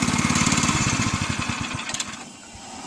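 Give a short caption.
The Woodland Mills HM122 sawmill's small gas engine running steadily.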